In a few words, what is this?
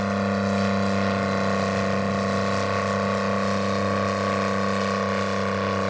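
tractor engine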